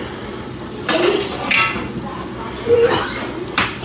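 Metal spoon basting chicken in a nonstick skillet: scooping the simmering sauce and clinking against the pan, with a faint sizzle underneath. Two sharp clinks, a little under two seconds in and again near the end.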